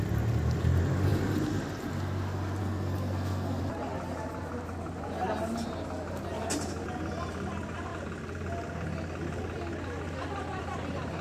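People talking, with a steady low engine hum underneath.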